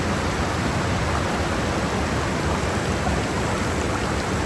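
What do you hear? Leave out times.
Spring-fed stream spilling over low stone weirs in small cascades: a steady, even rush of falling and running water.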